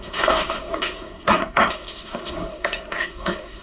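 Rice paddle scraping and tapping against a plastic portion-control plate divider and plate as cooked rice is pressed into a compartment. Two sharp knocks come about one and a half seconds in, followed by lighter taps.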